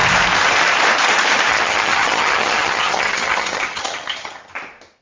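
A large audience applauding, many people clapping steadily, then fading out over the last couple of seconds until it stops about five seconds in.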